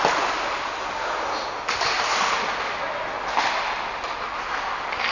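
Ice hockey play heard from the players' bench: a steady rush of skate blades on the ice, with a few sharp knocks of sticks and puck against the ice and boards.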